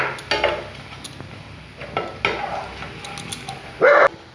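A dog barking in short barks, the loudest one about four seconds in, with a metal slotted spoon clinking in a frying pan as fried paneer is lifted out of the oil.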